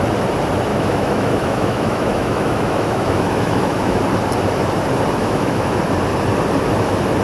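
Mountain stream's rapids rushing over boulders: a steady, unbroken white-water noise.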